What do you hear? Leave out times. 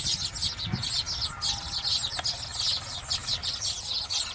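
A colony of baya weavers chattering: a dense, continuous high-pitched chatter of rapid ticking notes, with a low rumble underneath.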